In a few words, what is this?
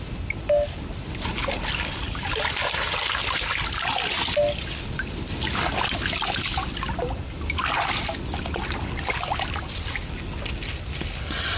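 water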